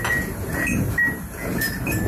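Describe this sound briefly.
Milk squirting from a cow's teats into a part-full metal bucket as she is hand-milked, the strokes coming in a quick, even rhythm.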